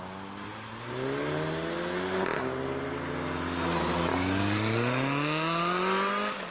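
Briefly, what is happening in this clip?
Tuned hatchback cars accelerating hard away one after another. Each engine's pitch climbs through a gear and drops at the shift.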